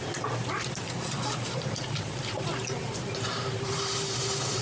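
Chewing and wet mouth sounds of eating chewy rice cakes in spicy tteokbokki sauce, made up of many small wet clicks and smacks. A longer hissing, slurp-like stretch comes near the end. A faint steady hum sits in the background from about halfway.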